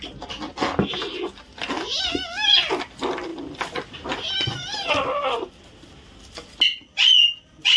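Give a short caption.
Young kittens meowing.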